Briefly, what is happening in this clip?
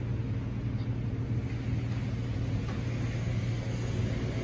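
Steady low hum with an even hiss over it, unchanging throughout: background machinery noise in a shop, like refrigeration or ventilation units running.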